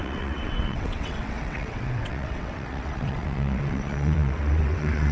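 Road traffic at a city intersection: cars and vans driving past with a continuous low engine rumble, one vehicle's engine growing louder near the end.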